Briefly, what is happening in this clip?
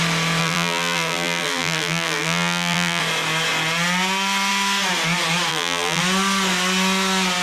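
Stihl two-stroke chainsaw with a carving bar running at high revs while cutting shallow angled grooves into a wooden tiki. Its engine note dips and climbs back several times as it cuts.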